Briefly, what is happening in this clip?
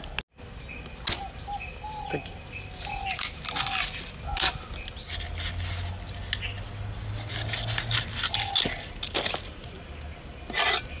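A meat cleaver chopping raw chicken into pieces on a wooden log block.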